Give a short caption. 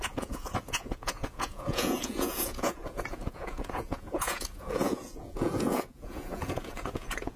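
Close-miked slurping and wet chewing of instant noodles in broth.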